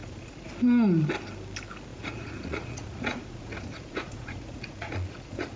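A person chewing a mouthful of glass noodles with closed lips, making small soft wet mouth clicks. About half a second in, a short hum drops in pitch.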